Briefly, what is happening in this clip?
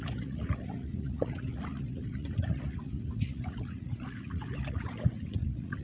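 Sea water lapping and splashing against a small boat's hull, with a steady low rumble and many small scattered drips and splashes.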